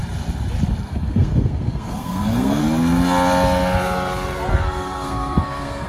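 DA-200 four-cylinder boxer gas engine of a 40%-scale RC Extra 330 LX aerobatic plane, rising in pitch about two seconds in as it revs up, then holding a steady high-power note as the plane climbs away.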